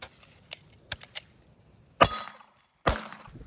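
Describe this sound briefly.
Handgun shots, about a dozen sharp cracks fired singly and in quick pairs, mixed with the lighter pops and hiss of Roman candles firing.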